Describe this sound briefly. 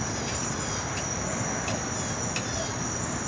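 Insects trilling in one steady, unbroken high-pitched note, with faint short chirps scattered over it.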